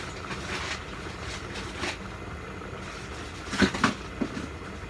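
Steady low rumble of a lit gas burner under a lidded wok of boiling potatoes and carrots, with a few sharp knocks about four seconds in.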